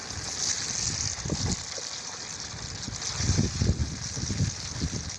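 Fish deep-frying in hot oil in an aluminium pan, a steady sizzle with a few low thumps. It cuts off abruptly near the end.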